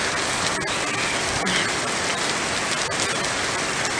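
Heavy rain pouring down steadily on a paved platform, a dense even hiss of drops with no let-up.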